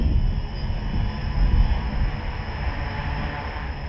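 A 3D-printed tricopter's three electric motors and propellers buzzing steadily in flight, with a high whine and irregular low buffeting. The craft is flying with its rear end vibrating badly, which the pilot puts down to a fault in the tail.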